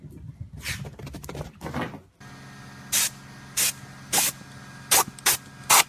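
Garden hose spray nozzle squirting water in short bursts, about seven of them roughly half a second apart, at a boxer's mouth.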